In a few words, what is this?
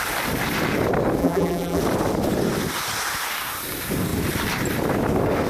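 wind noise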